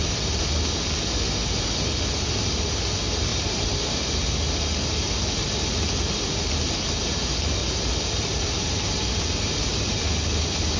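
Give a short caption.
Chemical cleaning solution jetting from a hose into a plastic drum of churning liquid as it circulates back from the air compressor's radiator: a steady hiss and splash, with a low rumble underneath.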